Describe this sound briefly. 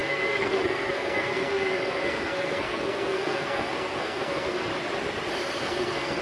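New Moscow metro train running.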